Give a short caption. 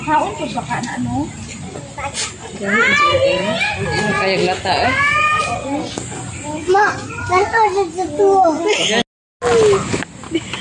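Untranscribed chatter of children and adults.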